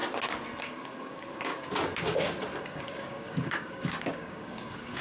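Scattered clicks, knocks and rustling of handling and moving about indoors, about ten irregular knocks with the sharpest a little after two seconds.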